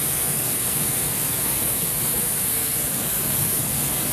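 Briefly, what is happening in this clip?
Centrifugal dust-extractor fan running steadily: a loud, even rush of air through the ducting over a constant low hum.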